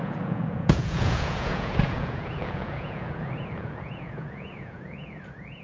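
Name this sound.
fireworks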